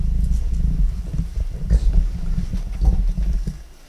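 Low rumbling and bumping of a handheld camera's microphone being handled as the camera is moved, cutting off shortly before the end.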